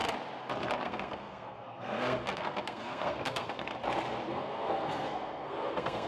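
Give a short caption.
Lamborghini Urus twin-turbo V8 through an FI valved aftermarket exhaust with the valves open, blipped several times: each rev rises in pitch and falls away, with crackles and pops as the throttle is let off.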